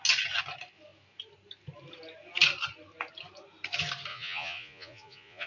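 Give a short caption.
Spoon working raw chicken pieces through a thick yogurt-and-spice marinade in a steel bowl.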